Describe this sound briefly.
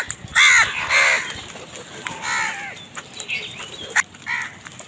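A flock of house crows cawing over and over, short harsh calls overlapping one another as the birds compete for scattered grain.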